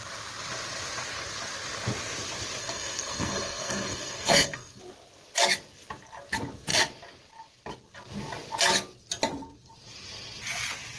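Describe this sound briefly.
Chopped greens sizzle steadily as they steam in a stainless steel pot and are stirred.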